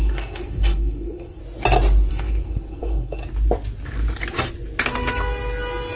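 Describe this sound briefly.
A metal loaf tin and a glass cake plate clinking and knocking together as the tin is covered with the plate and turned over to demould a cake.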